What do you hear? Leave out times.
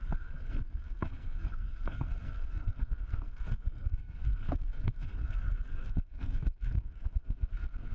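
Wind buffeting the microphone of a body-mounted action camera on a BMX bike in motion: a heavy low rumble with frequent irregular knocks and rattles from the bike and camera jolting over the track, under a steady thin whine.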